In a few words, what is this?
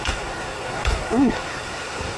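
plant stems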